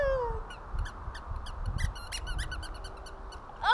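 A woman's drawn-out exclamation that falls away in the first moment, then a run of short, sharp squeaks and clicks from a plush dog toy's squeaker as it is squeezed and a puppy noses at it.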